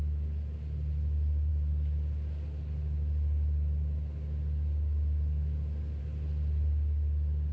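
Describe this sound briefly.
Engine running at a steady pace.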